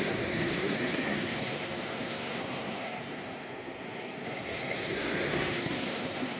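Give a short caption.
Lake Ontario waves breaking and washing up on a sand beach.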